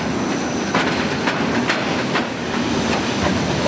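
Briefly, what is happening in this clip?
Gabion mesh machine running, weaving hexagonal wire netting: a steady, loud mechanical clatter of rapid clicks and knocks.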